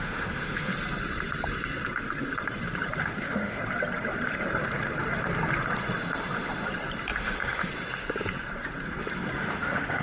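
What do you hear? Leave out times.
Underwater sound through a dive camera's housing: a steady muffled wash with many scattered sharp clicks.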